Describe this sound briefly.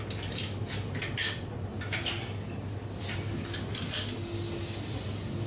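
Cooked mussel shells clattering against a stainless steel pan and plate as they are spooned out, with a metal spoon scraping and knocking on the pan, in many short irregular clinks. A steady low hum runs underneath.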